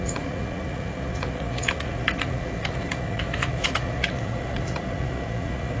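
Scattered, irregular clicks of a computer keyboard and mouse as the modelling software is worked, over a faint steady hum.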